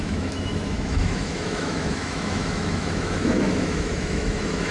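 Kubota KL380's naturally aspirated four-cylinder diesel engine idling with a steady low hum.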